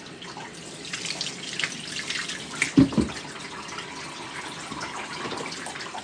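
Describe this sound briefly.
Water from a handheld bathing sprayer running over a wet Maltese's coat and splashing into a grooming tub.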